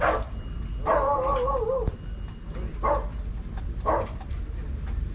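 A dog barking, with short single barks spaced a second or more apart. About a second in there is one drawn-out, wavering whine lasting about a second.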